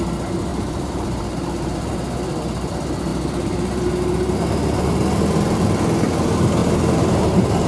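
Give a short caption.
UAZ off-road vehicle driving over a rough dirt track, its engine and road noise heard from inside the cabin.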